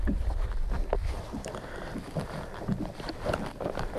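Wind buffeting the microphone for about the first second, then scattered light knocks and taps as a bass is held and shifted on a plastic fish-measuring board.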